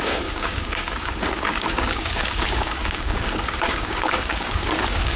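Wind rumbling on the microphone of a moving bicycle, with scattered short crackling clicks.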